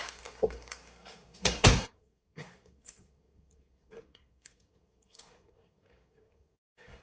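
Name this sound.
chip bag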